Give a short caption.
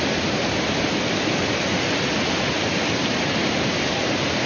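Malaguicay Falls waterfall: a steady, unbroken rush of falling water.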